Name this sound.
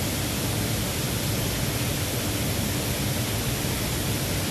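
noise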